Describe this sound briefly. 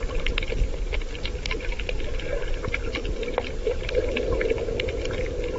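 Underwater ambience picked up by a submerged camera: a muffled low rumble of moving sea water with many scattered sharp crackling clicks.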